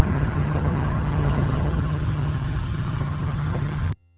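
Wind and road noise inside a moving convertible with the roof down: a steady, dense rumble that cuts off abruptly near the end.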